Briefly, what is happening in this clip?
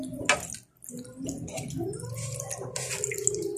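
A ladle stirring a thin creamy sauce in a pan: liquid sloshing, with sharp clicks of the ladle against the pan and a wavering tone behind it.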